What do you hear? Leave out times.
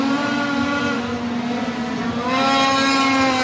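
High-revving engine of a small racing craft skimming across the water, its pitch swinging up and down several times as the throttle is worked.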